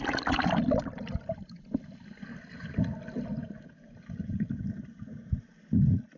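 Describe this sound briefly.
Water heard through an action camera dipping under the sea.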